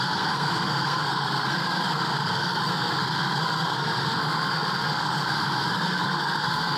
Recording of water flowing from a pipe using Korg CM300 contact mic and H6 recorder.